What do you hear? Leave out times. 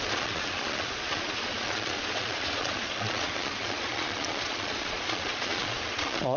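Steady, even hiss with faint scattered ticks.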